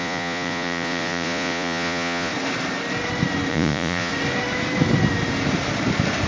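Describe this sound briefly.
Truck engine running to power its mounted hydraulic crane, with a whine that rises and falls in pitch several times as the crane boom lifts the load.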